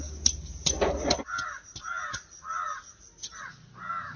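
A crow cawing, about five short caws in quick succession from about one and a half seconds in, after a few sharp clicks of handling in the first moments.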